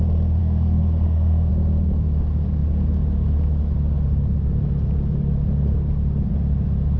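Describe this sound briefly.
ATV engine running under way on a gravel road: a loud, steady low drone whose pitch steps down and back up a few times as the throttle changes.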